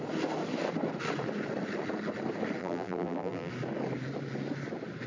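Off-road 4x4's engine running with a steady low hum, mixed with heavy wind rumble on the microphone.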